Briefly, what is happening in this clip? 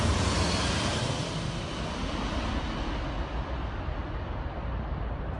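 Large four-engine military jet transport plane flying low overhead, its jet engines loud throughout.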